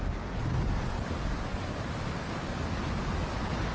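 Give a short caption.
Rushing water of a small waterfall and a shallow rocky mountain stream: a steady, loud rush that changes in tone a few times along the way.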